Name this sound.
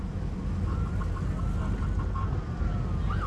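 siren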